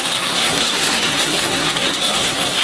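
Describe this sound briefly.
Small engine of a kids' ride-on tractor running steadily under load while it pulls a homemade plow through dirt.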